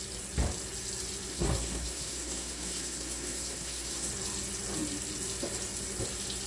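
Steady hiss of water running from a kitchen tap, with two dull knocks about a half and one and a half seconds in.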